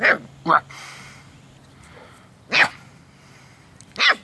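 Schnauzer puppies barking: four short, high yapping barks, two close together at the start, then one about two seconds later and another near the end.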